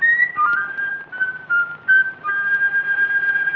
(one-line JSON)
{"title": "femme fatale at elektra - Goin' To Leave You Blues - Big Boy Cleveland", "latitude": "50.95", "longitude": "6.96", "altitude": "55", "timezone": "GMT+1"}